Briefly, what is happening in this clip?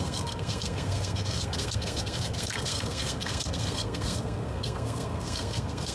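Oil drain plug being unscrewed by gloved fingers from a warm oil pan.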